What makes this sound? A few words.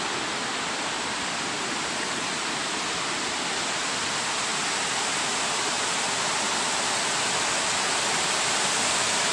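stream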